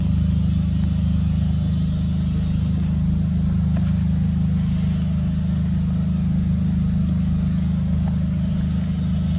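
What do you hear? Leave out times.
Steady low hum of an engine running, with a thin high whine that drifts up and down in pitch.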